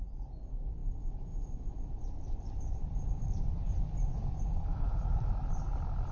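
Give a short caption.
Outdoor ambience fading in: many short, high-pitched bird chirps over a steady low rumble.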